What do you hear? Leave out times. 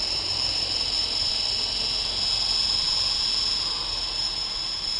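Small electric RC micro helicopter.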